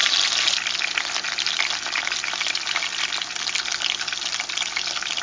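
Boneless chuck roast sizzling as it sears in a stainless steel pan: a steady hiss of hot fat with many fine crackles.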